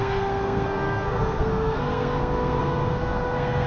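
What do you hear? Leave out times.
A distant engine droning steadily.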